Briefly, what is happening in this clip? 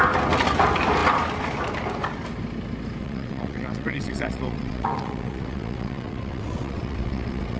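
Telehandler diesel engine running while firewood logs clatter out of its tipped bucket into bulk bags hung on a three-bag loading frame.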